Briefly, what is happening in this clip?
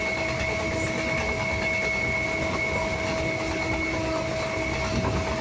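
Train running at high speed, heard from the gap between two coaches: steady rumble and clatter of the wheels over the rails, with a steady high squeal from the wheels.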